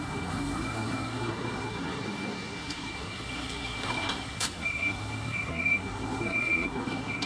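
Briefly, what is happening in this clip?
Hidromek 102S backhoe loader's diesel engine running and revving up and down repeatedly as the machine works its front bucket in soil, with its reversing alarm beeping in three spells as it backs up. A few sharp metallic knocks sound along the way.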